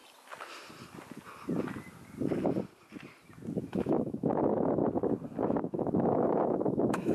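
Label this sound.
footsteps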